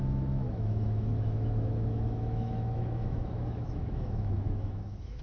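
Audi SQ5 with a Milltek aftermarket exhaust, heard from inside the cabin while cruising: a steady low engine and exhaust drone. Its pitch steps down a little about half a second in, and it fades near the end.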